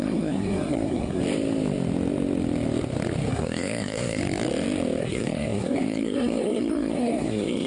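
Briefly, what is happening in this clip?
Honda CRF450R four-stroke motocross bike engine, heard close up from the rider's own bike, revving up and down continuously as it accelerates, shifts and backs off around the track.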